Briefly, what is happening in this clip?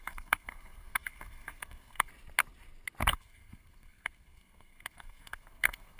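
Mountain bike clattering down a rough dirt trail: a steady run of irregular sharp clicks and knocks as it hits bumps, over a low rumble.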